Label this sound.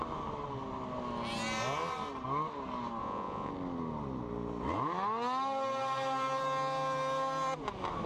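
snowmobile engine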